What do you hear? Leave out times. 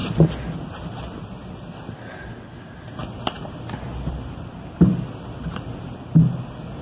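Tarot deck being shuffled.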